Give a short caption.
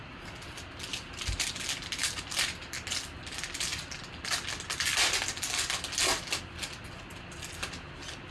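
Foil wrappers of Panini Select football card packs being torn open and crinkled by hand, in several separate bouts of crackling.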